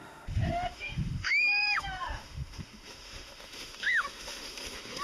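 A high-pitched shriek about one and a half seconds in that rises, holds and falls. Two shorter high yelps follow later, over faint low rumbling from the outdoor sledding scene.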